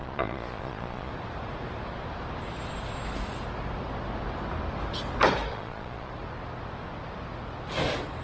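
Steady low workshop hum with a few short, light knocks and clicks of handling a wooden block and a cordless drill against the fuselage. The sharpest knock comes a little before five and a half seconds in.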